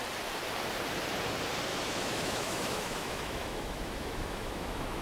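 Ocean surf washing onto the beach as a steady rush of noise, swelling about one and a half to two and a half seconds in. Wind buffets the microphone in the second half.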